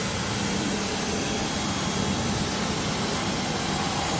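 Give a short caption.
Craftsman 1900 PSI pressure washer running, its water jet hissing as it sprays the car's tyre, grille and bumper.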